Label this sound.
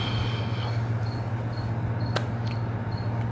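hum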